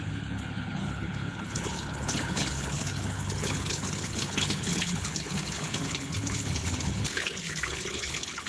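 Fluid draining from the truck through a long-neck funnel and hose into a drain pan: a splashing, trickling pour that gets stronger about one and a half seconds in and eases shortly before the end.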